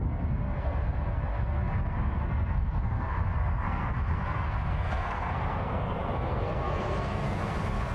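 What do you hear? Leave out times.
Boeing 787-8 Dreamliner's twin turbofan engines at takeoff thrust: a loud, steady jet noise with a deep rumble as the airliner accelerates down the runway for takeoff.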